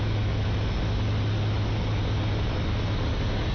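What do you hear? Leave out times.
Eurofox microlight's engine and propeller running steadily at full power during the take-off run and climb-out, heard in the cockpit through the intercom.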